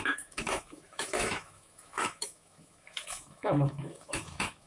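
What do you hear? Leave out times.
Metal spoon stirring chunks of mutton curry in a metal cooking pot, scraping and clinking irregularly against the pot's sides.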